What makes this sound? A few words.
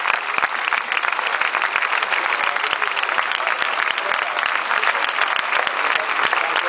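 applause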